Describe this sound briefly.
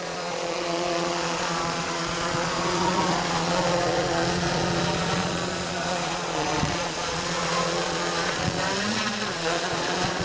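Small quadcopter's electric motors and propellers whining.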